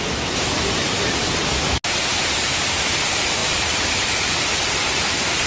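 Waterfall: a steady, even rush of falling water, broken by a split-second gap about one and a half seconds in.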